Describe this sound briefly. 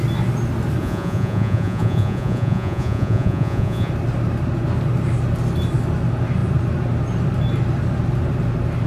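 Urban traction elevator cab in motion: a steady low hum from the car running in the shaft.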